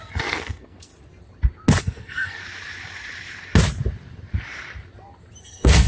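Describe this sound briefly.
Aerial firework shells bursting.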